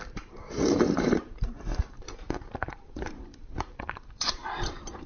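A person slurping noodles and soup straight from the bowl, with one longer noisy slurp about a second in. Wet chewing and mouth clicks follow.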